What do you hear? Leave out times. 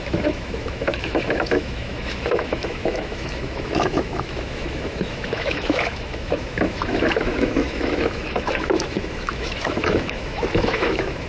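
Wet set net being hauled by hand out of shallow water into a plastic tub: water splashing and dripping off the mesh.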